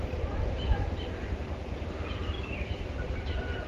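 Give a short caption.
Many small birds chirping in quick, short calls at dawn, over a steady low rumble on the microphone.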